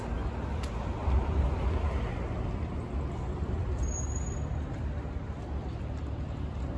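Steady low rumble of road traffic, an even noise with no distinct events.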